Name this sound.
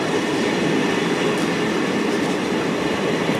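freight train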